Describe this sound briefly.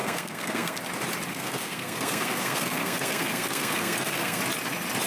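Grutzmacher envelope inserting line running at speed: a steady mechanical clatter made of many fast clicks.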